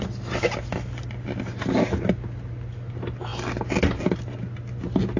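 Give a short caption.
Hands working at a plastic coolant reservoir and its hose clip, trying to free it from its mounting tabs: scattered plastic rustles, creaks and clicks.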